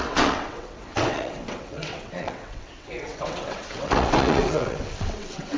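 Indistinct conversation among several people, with a few sharp knocks and thumps, the loudest at the very start and another about four seconds in.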